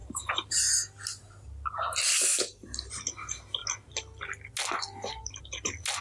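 Close-miked wet eating sounds: spicy instant noodles being slurped and chewed. There is a short slurp about a second in and a long, loud slurp a little after two seconds, among many small wet clicks of chewing.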